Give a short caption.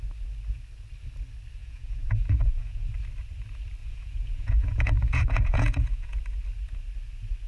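Low, steady rumble of walking and handling noise on a GoPro's microphone as it is carried on a pole along a rocky trail.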